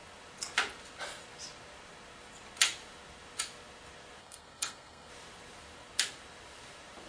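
Sharp clicks from the binocular eyepieces of a Labomed Prima operating microscope being twisted and adjusted by hand (eye guards and diopter rings), about nine clicks at irregular intervals, then a short scraping rattle near the end.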